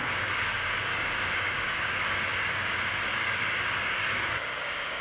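Steady background hiss with no distinct events, dropping a little quieter about four seconds in.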